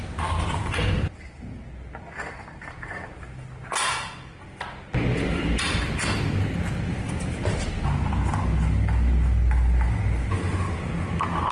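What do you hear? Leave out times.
Scattered clicks, taps and knocks of a sport fencing rapier's parts being handled and fitted together: the painted metal bell guard, wooden handle and small steel nut going onto the blade.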